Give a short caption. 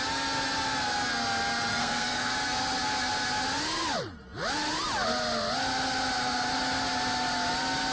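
GEPRC Cinelog 35 cinewhoop FPV quadcopter's brushless motors and 3.5-inch ducted propellers whining steadily in flight.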